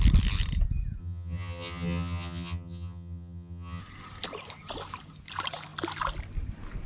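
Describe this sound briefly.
Handling noise in a small fishing boat: scattered clicks and knocks of rod and gear.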